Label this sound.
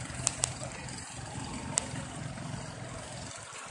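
motorcycle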